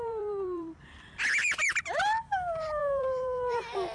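Playground swing's metal chain hangers squeaking as it swings: a long squeal that slides down in pitch, once with each pass. About one and a half seconds in, a toddler's short loud squeal of laughter.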